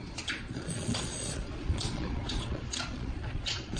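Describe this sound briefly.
Close chewing and biting of food.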